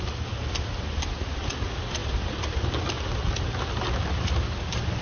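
Light rain falling on wet pavement and puddles, a steady hiss with scattered sharp ticks of single drops, over a low hum.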